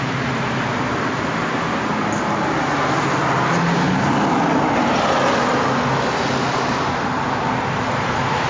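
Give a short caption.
1970 Dodge Charger R/T's 440 cubic-inch V8, with headers and Flowmaster dual exhaust, idling steadily.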